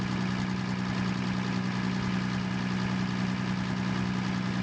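Diesel generator engine running steadily at constant speed on diesel fuel alone, with a steady low hum.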